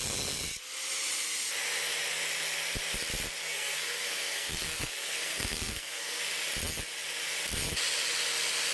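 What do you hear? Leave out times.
Handheld angle grinder cutting into a coconut's fibrous husk and shell: a loud gritty hiss over a steady motor whine.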